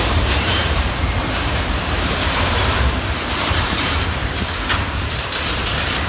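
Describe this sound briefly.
Freight train cars rolling past, autoracks giving way to intermodal container cars.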